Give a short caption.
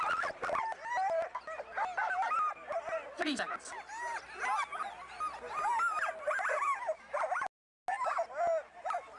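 A harnessed sled dog team barking, yipping and whining together in a dense, continuous chorus.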